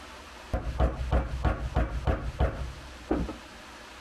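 A mallet tapping a bushing into the pivot of a steel UTV front A-arm: a quick run of about a dozen dull taps over two seconds, then one more a little later.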